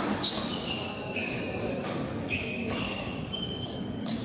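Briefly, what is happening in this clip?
Badminton doubles rally in a large hall: sharp cracks of rackets striking the shuttlecock.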